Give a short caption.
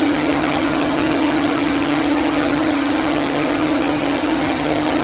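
Vacuum cleaner running steadily while vacuuming carpet: a constant hum over an even rushing hiss.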